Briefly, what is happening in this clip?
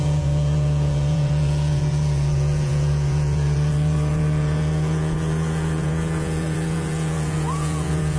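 Speedboat motor running at a steady cruising speed, a loud constant hum, with water rushing past the hull.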